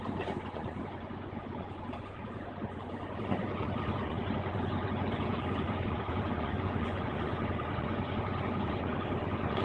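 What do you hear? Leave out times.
Diesel engine of a high-reach demolition excavator running steadily, with scattered knocks and clatter as its bucket breaks away masonry at the roofline.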